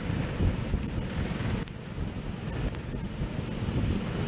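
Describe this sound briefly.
Onboard sound of a racing kart's engine running hard among other karts, under a steady rush of noise.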